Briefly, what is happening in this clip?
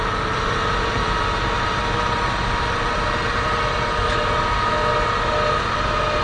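John Deere tractor's diesel engine running under load while driving a PTO-powered rotary V-ditcher, whose cutter wheel throws soil as it digs. A steady mechanical drone.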